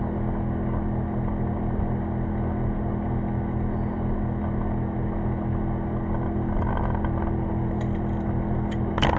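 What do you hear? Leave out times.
Pulsar 2300-watt inverter generator running at a steady speed with eco mode off, under the load of a 120-volt electric dryer.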